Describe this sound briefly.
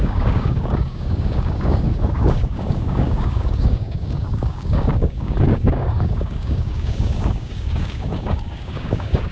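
Wind buffeting a helmet-mounted action camera's microphone during a ski descent, a heavy, uneven rumble, with the irregular hiss and scrape of skis sliding and turning on snow.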